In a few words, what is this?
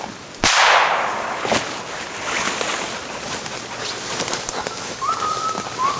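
gunshot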